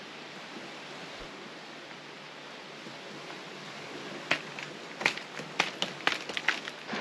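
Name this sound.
machete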